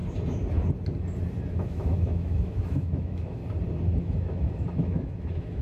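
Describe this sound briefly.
415 series electric train running along the track, heard from inside the front cab: a steady low rumble of wheels on rail with a few light clicks.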